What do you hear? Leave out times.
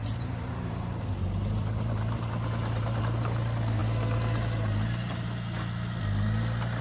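Diesel engine of heavy earthmoving machinery running steadily, its pitch and loudness dipping briefly several times, with light clattering at times.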